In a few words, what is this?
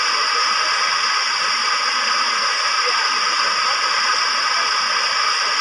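hiss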